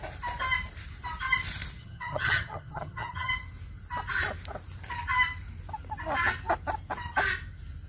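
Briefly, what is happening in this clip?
Chickens clucking.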